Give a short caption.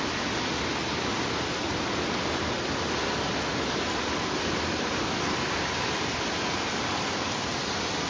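Flooded creek of muddy water rushing and churning over its banks, a steady, unbroken sound of fast-flowing water swollen by heavy rain.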